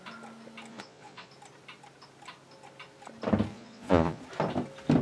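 Mechanical clock ticking steadily. From about halfway through, a run of loud thumps and bumps drowns it out.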